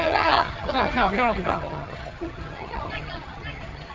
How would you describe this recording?
The end of high school students performing, Sony PCM D50 + Soundman OKM II